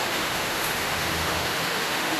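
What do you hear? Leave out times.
A steady, even hiss like rain.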